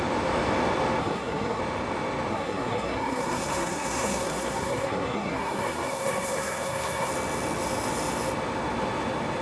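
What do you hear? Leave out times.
Steady industrial workshop machinery noise.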